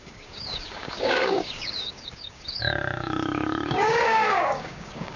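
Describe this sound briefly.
Calls of large wild animals in a standoff between elephants and lions, a threat display.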